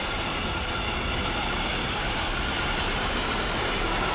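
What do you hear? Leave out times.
Electric locomotive passing close by at the head of a long container freight train.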